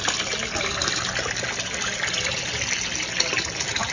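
Water pouring into a pond, splashing and trickling steadily on the surface.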